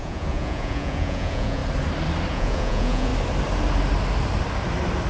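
Road traffic on a city street, with cars driving past close by. Their engines and tyres make a steady low rumble that grows louder about half a second in.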